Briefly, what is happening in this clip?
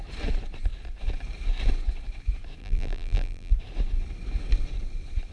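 Skis sliding and scraping over packed, groomed snow, with a few louder swells as the skier turns. Under it, wind buffets the body-mounted camera's microphone with a heavy, uneven rumble.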